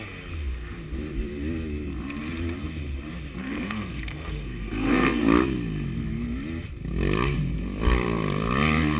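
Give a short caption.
KTM 200 two-stroke dirt bike engine revving up and down as the bike is ridden, pitch rising and falling with the throttle. A few sharp knocks cut through.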